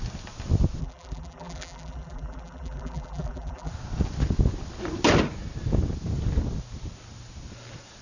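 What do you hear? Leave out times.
Wind gusting on the microphone, with several clunks and knocks.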